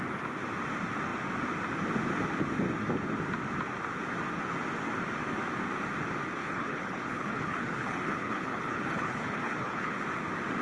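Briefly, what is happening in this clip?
Big river whitewater rapid rushing, a loud, steady wash of crashing water.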